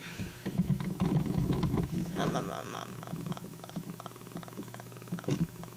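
Rustling, crackling handling noise close to a microphone, heaviest in the first half, over a steady low hum.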